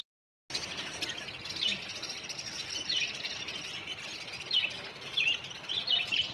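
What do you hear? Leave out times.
A colony of budgerigars chattering: a dense run of quick, overlapping chirps and warbles.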